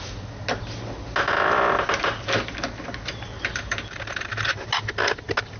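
Scattered small clicks and taps of metal and plastic lock parts being handled, with a short scrape about one and a half seconds in, as the old smart lock's activator unit is worked loose from the door.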